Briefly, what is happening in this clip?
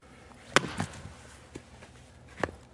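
Hatchet splitting firewood into kindling.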